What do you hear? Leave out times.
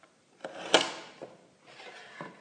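Utility knife scoring the gypsum backing of a drywall patch along a metal square: several short rasping strokes in two groups.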